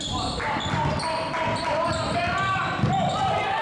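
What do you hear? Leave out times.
A basketball dribbled and bouncing on a hardwood gym floor, with people's voices calling out across the gym.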